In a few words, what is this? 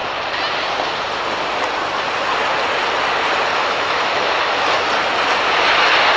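surf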